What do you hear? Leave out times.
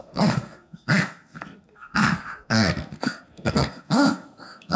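A German shepherd puppy chewing a squeaky toy.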